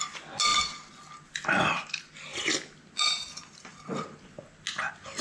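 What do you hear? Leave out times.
A man eating spicy seafood noodle soup by the spoonful, chewing close to the microphone in short, irregular bursts. The spoon now and then clinks against the bowl.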